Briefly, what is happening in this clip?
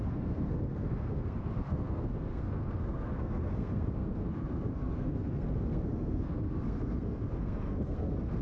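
Steady road noise from a car driving at freeway speed: tyres running on a concrete freeway, with a faint high whine above the rumble.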